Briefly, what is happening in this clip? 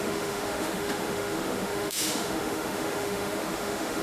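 Stick-welding arc crackling and hissing as a nickel rod is run on a cast iron exhaust manifold.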